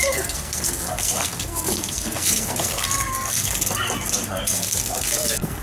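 A steady crackly spatter of water, with faint voices in the background.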